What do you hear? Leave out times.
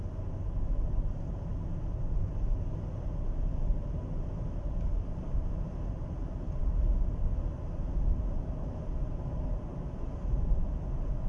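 Cabin road and engine rumble of a 2015 Chevrolet Tahoe accelerating from about 80 to 100 km/h at under 2,000 rpm. Its six-speed automatic is on freshly changed fluid and shifting normally.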